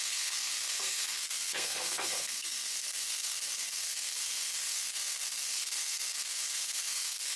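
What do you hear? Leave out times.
Pork, carrot and onion sizzling steadily in hot oil in a nonstick frying pan. A utensil stirs the food.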